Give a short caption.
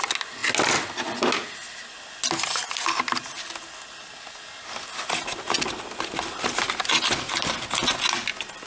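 Old fuel lines being pulled out of a Poulan chainsaw's plastic housing by hand: irregular clicks, taps and rustles of small plastic parts and tubing being handled.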